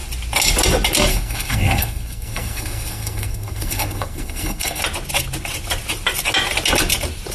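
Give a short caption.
Irregular light metallic clicks and clinks of bolts and hand tools being handled as the hub bearing's mounting bolts are started by hand, with a few sharper knocks among them.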